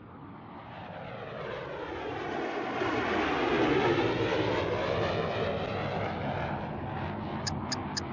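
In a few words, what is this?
car exhaust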